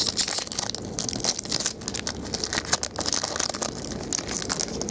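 Foil trading card pack wrapper being torn open and crinkled by hand: a dense, continuous run of sharp crackles and crinkles.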